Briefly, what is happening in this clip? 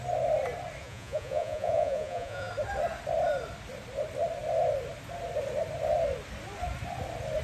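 Spotted dove cooing: short, low coo phrases repeated one after another with brief gaps between them.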